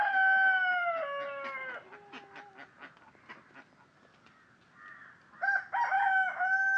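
A bird calling twice, each a long call held about two seconds; the first falls in pitch at its end.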